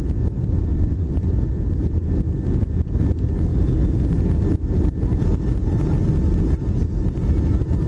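Steady loud rumble of a jet airliner's cabin on final approach, the engines and airflow over the wing with its flaps extended, with a faint steady whine above it.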